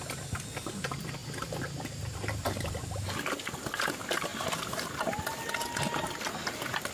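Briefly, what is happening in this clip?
Farm animals being cared for.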